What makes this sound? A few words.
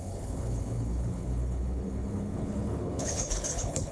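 motorcycle engine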